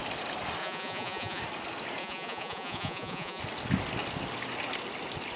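Steady, even hiss of outdoor background noise, with a soft low thump about three and a half seconds in.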